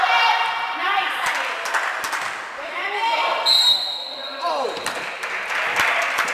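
Basketball game in a gym: voices calling out and shouting across the court, with basketballs bouncing on the floor in sharp short knocks. A brief high-pitched tone sounds about three and a half seconds in.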